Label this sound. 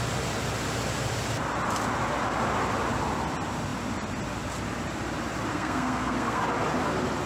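traffic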